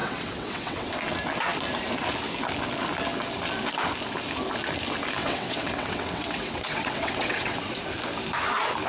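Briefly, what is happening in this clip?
A spoon stirring a large pot of simmering soup: a steady sizzling hiss from the pot, with a few sharp knocks of the spoon against the pot.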